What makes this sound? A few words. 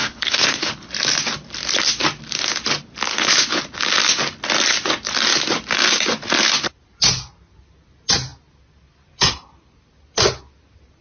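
slime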